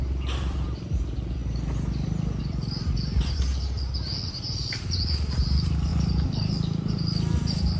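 Insects chirring steadily on one high note, over a low rumble on the microphone, with a few faint clicks.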